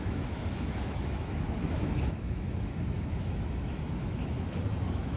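Steady low rumble of outdoor background noise, with a short high chirp about five seconds in.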